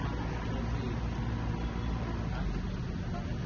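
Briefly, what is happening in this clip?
Tour boat's motor running steadily, a continuous low hum.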